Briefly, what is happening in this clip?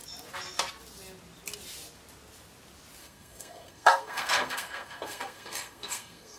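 Irregular scraping and rubbing with short sharp clicks.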